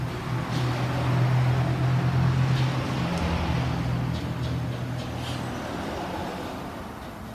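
A motor vehicle's engine running close by, with a deep steady hum. It is loudest about one and a half seconds in and then fades away, as if driving off.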